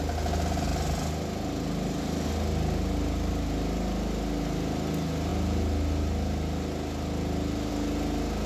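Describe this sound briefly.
Air-cooled diesel generator sets (Tsuzumi TDG11000SDV, 10 kVA silent type) running on a test run.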